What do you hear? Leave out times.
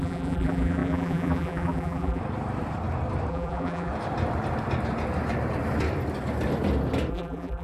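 Heavy truck engines running close by, with road traffic noise.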